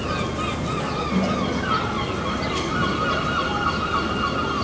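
Herring gull calling: a few short calls, then one long, even whining call held from about two seconds in until near the end, over a steady low background noise.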